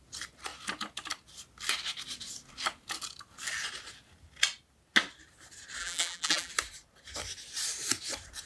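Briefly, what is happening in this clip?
Paper memo pads being handled in a wooden box: irregular dry rustles and riffles of paper sheets with small clicks.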